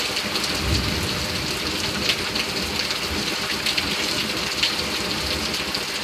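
Heavy rain falling steadily, with scattered drops tapping sharply close by. Low rumbles of thunder come in about half a second in and again near the end.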